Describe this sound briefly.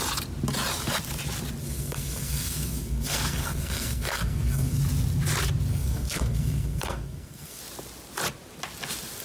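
Hands squishing and stretching a soft white slime, giving irregular sharp clicks and crackles.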